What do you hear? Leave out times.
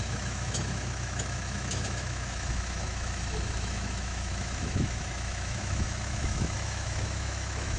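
Case 590 backhoe loader's diesel engine running steadily at low revs while it handles a steel trench shoring box hung from its front bucket.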